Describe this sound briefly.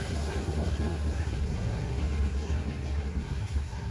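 Coaches of a steam-hauled train, behind Peppercorn A1 Pacific 60163 Tornado, rolling past: a steady, deep rumble of steel wheels on the rails.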